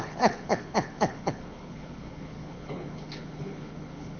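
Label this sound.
laughter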